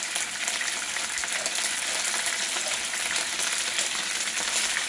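Chicken pieces frying in oil in a nonstick skillet: a steady high sizzle with fine crackling as crushed garlic goes into the hot pan.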